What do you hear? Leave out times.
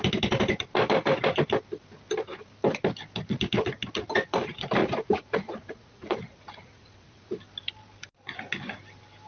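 Metal fork whisking a spice batter in a ceramic bowl.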